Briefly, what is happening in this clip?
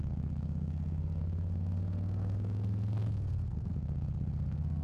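Harley-Davidson Softail's 124-cubic-inch S&S Evo V-twin idling with a steady pulsing beat.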